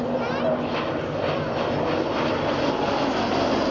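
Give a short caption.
A Gloster Gladiator biplane's Bristol Mercury nine-cylinder radial engine running in flight.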